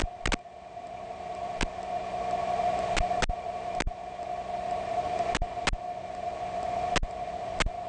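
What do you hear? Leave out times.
In-flight noise of a de Havilland DH82A Tiger Moth's four-cylinder Gipsy Major engine and slipstream. It is heard as a steady hiss with a constant hum that slowly swells and fades, broken many times at uneven spacing by loud sharp clicks.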